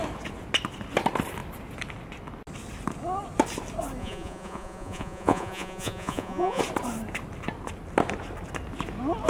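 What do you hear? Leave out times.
Tennis rally on a hard court: repeated sharp pops of racket strings striking the ball, with the ball bouncing on the court and footsteps between shots.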